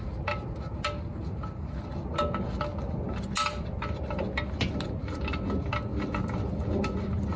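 Engine oil dripping into a galvanized metal drain pan: irregular ticks, each with a short metallic ring, the loudest about three and a half seconds in, over a steady low hum.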